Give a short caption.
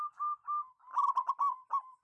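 Zebra dove (perkutut) singing: phrase after phrase of rapid staccato cooing notes, each run ending in a few louder, slightly lower coos, with short pauses between phrases.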